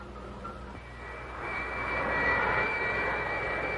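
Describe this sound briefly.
A steady film-soundtrack drone of several held tones.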